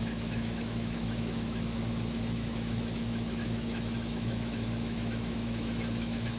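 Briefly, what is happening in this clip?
Steady drone of a John Deere tractor engine driving a Punni thresher at working speed, with a steady high hiss as threshed paddy grain pours into a steel trailer.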